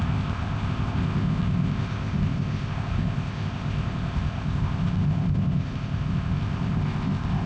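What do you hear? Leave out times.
Steady low rumble of wind buffeting the microphone of a camera mounted on a moving road bike.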